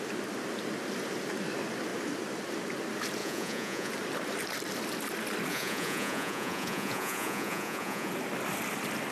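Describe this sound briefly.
Steady rushing of river rapids, with a few short sharp splashes or knocks.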